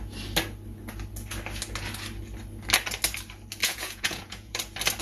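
Irregular light clicks and crackles from hands handling food and packaging on a kitchen counter while cheese and ham sandwiches are assembled, few at first and coming thick and fast from about halfway through, over a steady low hum.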